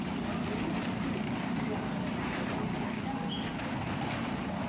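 Two small motorcycles circling the vertical wall of a wooden wall-of-death drum, their engines running loud and steady.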